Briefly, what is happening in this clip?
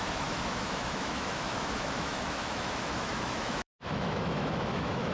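Mountain stream rushing over rocks in small rapids: a steady, loud rush of white water.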